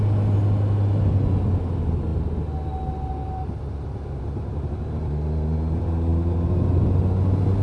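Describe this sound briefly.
BMW R1250 RT boxer-twin engine running on the move, with wind and road noise, heard from on the bike.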